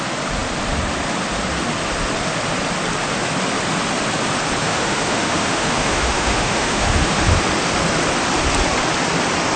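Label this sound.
stream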